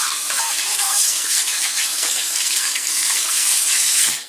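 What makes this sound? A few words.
water tap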